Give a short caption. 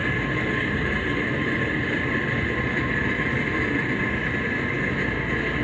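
Steady mechanical drone of supermarket refrigeration equipment at a refrigerated meat display case, with a constant high hiss over a low rumble and no break or change.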